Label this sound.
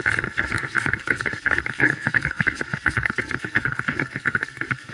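footsteps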